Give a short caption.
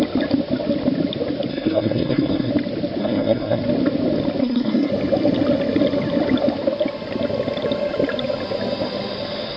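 Underwater bubbling and gurgling of a scuba diver's exhaled air venting from the regulator, swelling and easing in uneven surges.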